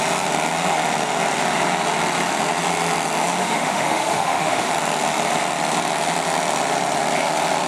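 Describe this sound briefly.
Engines and propellers of many radio-controlled aerobatic model airplanes running together as they hang nose-up in a hover, blending into one steady, dense drone.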